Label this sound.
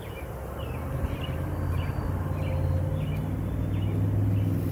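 motor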